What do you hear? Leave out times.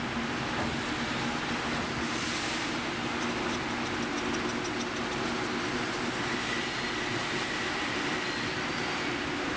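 Section rolling mill for angle steel running: a steady, loud industrial din from the roll stands and their drives, with hissing cooling water and steam as the hot steel bar passes through the rolls.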